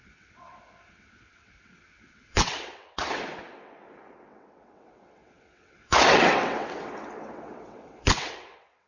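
Rossi RS22M .22 WMR rifle firing two sharp shots about six seconds apart. A second bang follows just after the first shot, and a louder bang with a long fading tail comes a few seconds later.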